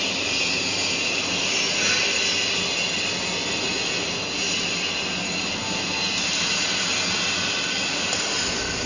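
Steady industrial noise of a welding workshop: a continuous hiss with faint, steady high tones running through it.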